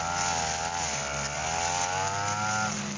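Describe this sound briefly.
Backpack brush cutter engines running under load, revving up and easing off as they cut through grass and ferns.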